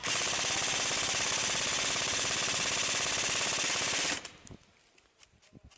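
Airsoft AK-pattern rifle firing one long full-auto burst, a fast even rattle lasting about four seconds, very loud close to the microphone. It stops abruptly, leaving softer scattered clicks and knocks.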